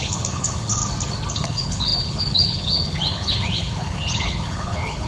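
Wild birds chirping, a busy mix of short high chirps and quick falling notes, over a steady low outdoor rumble.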